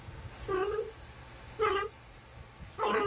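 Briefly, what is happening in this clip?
Newborn puppies giving short, high-pitched squeaking cries while nursing, about eight of them in the first three quarters, the last one the longest and loudest.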